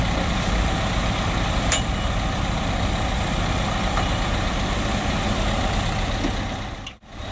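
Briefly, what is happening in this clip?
Diesel engine of a small Caterpillar crawler bulldozer running steadily as the dozer pushes dirt.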